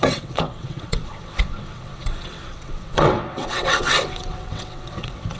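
Knife chopping meat on a wooden cutting board: a few sharp knocks, then a much louder knock about three seconds in, with a brief ring and a short clatter after it.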